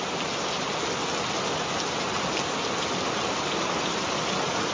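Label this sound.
rain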